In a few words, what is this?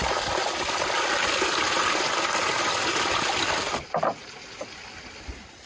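knife chopping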